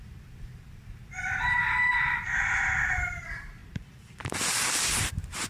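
Rooster crowing once, a crow about two seconds long. About a second after it ends comes a short noisy rustle and a few clicks.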